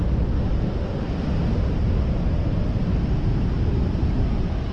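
Steady roar of Niagara's Horseshoe Falls and the churning water at its foot, mixed with heavy wind buffeting the microphone.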